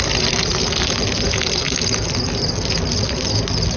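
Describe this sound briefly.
Pot of pelmeni boiling: a steady bubbling, hissing water noise with fine crackles throughout.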